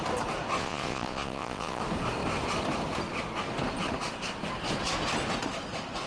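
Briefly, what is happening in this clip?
Narrow-gauge steam train pulling away.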